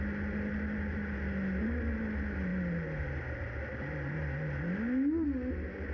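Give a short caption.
2019 Alfa Romeo Racing Formula 1 car's turbocharged 1.6-litre V6 at low revs, running steadily.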